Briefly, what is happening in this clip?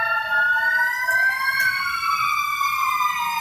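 Fire engine sirens wailing, several overlapping tones gliding up and down.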